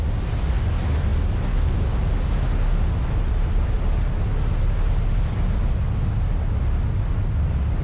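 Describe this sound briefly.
Harbour ferry under way: a steady low rumble of engine and churning wake water, with wind buffeting the microphone.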